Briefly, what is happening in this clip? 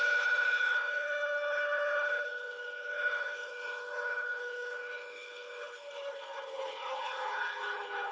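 Castle Castings dual-tone electric air raid siren sounding a wail.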